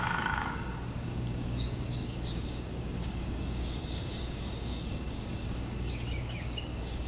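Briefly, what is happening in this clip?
Wild birds calling: scattered high chirps and trills from small birds.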